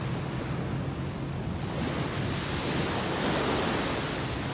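Small waves breaking and washing up onto a sandy beach. The surf swells twice, once at the start and again about three seconds later.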